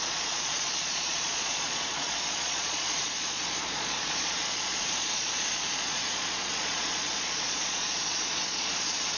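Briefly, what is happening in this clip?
Steady high-pitched hiss of compressed air from a paint spray gun spraying paint, unbroken and even in level.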